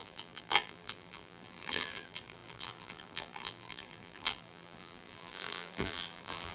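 Irregular light metallic clicks and ticks of a screwdriver turning a cylinder base screw on a FarmerTec MS440-clone chainsaw, the tool working against the screw head and threads. The sharpest clicks come about half a second in and near four and a half seconds in.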